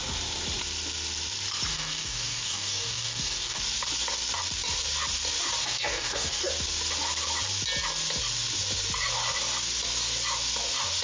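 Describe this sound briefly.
Diced yellow onion and garlic sizzling in hot olive oil in a pot, stirred steadily, with a utensil clicking against the pot now and then.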